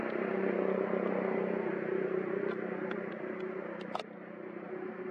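Steady hum of a motor running in the background. It drops off after a sharp click about three and a half seconds in, with a few faint ticks scattered through.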